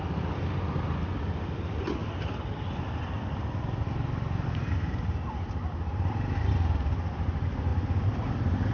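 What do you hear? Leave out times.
Road traffic passing on a busy street: a steady engine rumble with a few short clicks and knocks scattered through.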